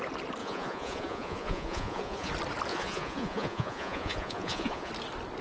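Fast river current rushing and splashing, with scattered short sharp splashes.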